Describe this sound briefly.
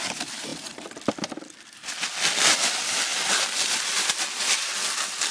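Packaging for a boxed bottle of perfume being handled and opened: a few light taps and clicks.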